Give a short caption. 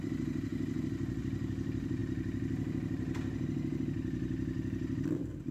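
Royal Enfield Interceptor 650's parallel-twin engine with an aftermarket exhaust, idling and revved in short sharp throttle blips. It cuts abruptly to the engine idling again.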